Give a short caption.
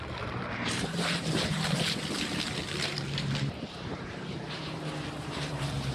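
Supermarine Spitfires' Rolls-Royce Merlin V12 engines droning loudly as they fly overhead, the pitch sliding down as each one passes.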